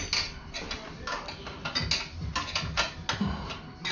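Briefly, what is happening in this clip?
Metal hand tools clicking and clinking in short, irregular bursts of sharp clicks while bolts are worked loose on the engine.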